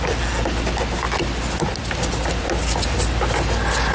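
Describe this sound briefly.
Scattered light clicks and rattles of a car's rear side marker lamp and its bulb socket being handled and twisted by hand.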